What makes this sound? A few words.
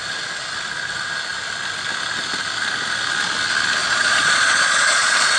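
model train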